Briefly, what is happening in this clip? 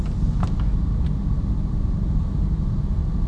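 Steady low rumble of workshop background with a faint steady high tone, broken by scattered light clicks and taps of plastic trim and a rubber tailgate seal being handled.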